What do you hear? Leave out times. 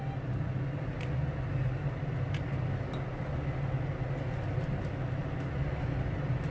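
A steady low mechanical hum, with a few faint light clicks of a metal spoon as it spreads miso on skewered grilled eggplant.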